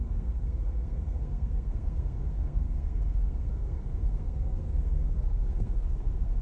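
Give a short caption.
Car driving slowly through flood water, heard from inside the cabin: a steady low rumble of engine and tyres in the water.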